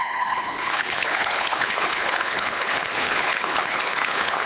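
A singer's final held note cuts off just under half a second in, and an audience breaks into applause, clapping steadily.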